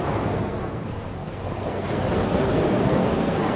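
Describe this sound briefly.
Black Sea surf breaking and washing up a sandy beach.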